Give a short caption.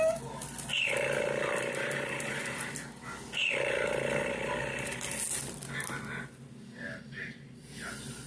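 A cat meowing over and over.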